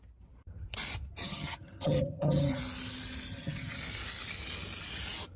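Aerosol can of spray adhesive hissing onto a van's bare sheet-metal wall: two short bursts, a brief knock, then one long spray of about three seconds that cuts off sharply near the end.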